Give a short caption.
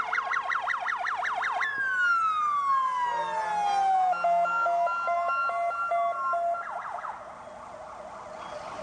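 Emergency-vehicle sirens from a passing column of fire engines and an ambulance, overlapping and changing pattern.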